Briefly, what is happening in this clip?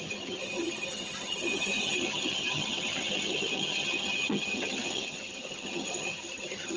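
Belt-driven band saw mill running and cutting timber: a steady high hiss and whir, with three sharp clicks spread through it.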